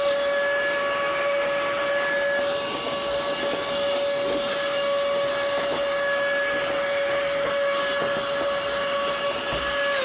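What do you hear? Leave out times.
Cordless handheld vacuum running with a steady whine, sucking caked dust out of a projector's vent grilles.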